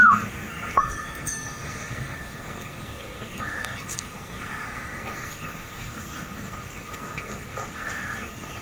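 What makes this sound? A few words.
animal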